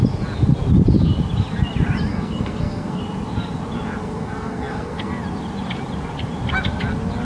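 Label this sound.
birds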